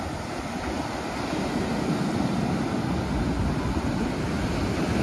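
Sea surf breaking and washing up a sandy beach, a steady rushing that grows a little louder about one and a half seconds in, with wind rumbling on the microphone.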